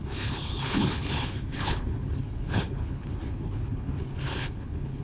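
Buckwheat soba noodles being slurped in about four short, hissy bursts, the first and longest over a second long. A steady low hum runs underneath.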